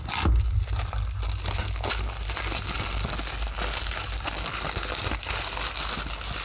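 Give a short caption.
A folding knife slitting the plastic shrink-wrap on a cardboard product box.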